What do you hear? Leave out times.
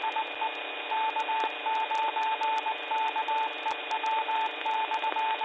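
FM two-metre radio channel heard through a receiver: the squelch opens on a hissy signal with a steady high whistle, and a mid-pitched Morse code tone beeps on and off in dots and dashes, typical of a repeater's CW identifier.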